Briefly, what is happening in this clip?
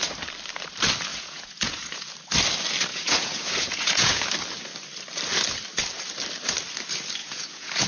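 A knife chopping at a plant stem.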